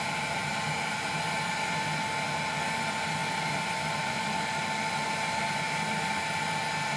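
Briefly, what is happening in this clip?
Heat gun running steadily, a constant whine over a rush of blown air, heating the face of a colour picture tube to loosen the bonding under its safety lens.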